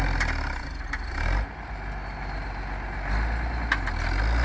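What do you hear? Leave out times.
Ursus 1604 tractor's diesel engine working under load as it pulls a reversible plough through the soil.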